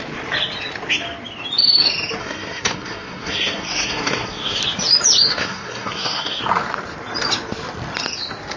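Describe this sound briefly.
Caged finches chirping and giving short rising whistle notes, mixed with the flutter of wings and small knocks and rustles as the birds hop about the cages. The calls come in scattered bursts.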